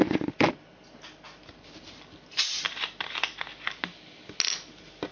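Handling noise from a handheld camera and a plastic lemonade bottle on a kitchen counter: irregular clicks, knocks and rustles, with a short hiss about two and a half seconds in and a louder rush of noise near the end.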